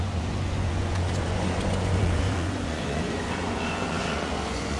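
Twin turboprop engines of a Canadair CL-215T/415 firefighting water bomber flying low overhead, a deep steady propeller drone. It is loudest about two seconds in, then eases off a little as the aircraft moves away.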